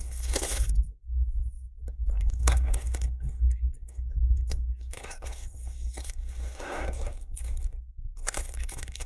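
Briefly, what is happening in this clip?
Thin double-sided adhesive tape being pulled, torn and handled off its roll, with crinkling of its plastic liner, coming in several short noisy spells with small clicks between. A steady low hum runs underneath.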